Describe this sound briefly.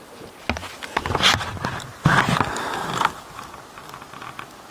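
Rustling and crunching of movement through dry forest undergrowth.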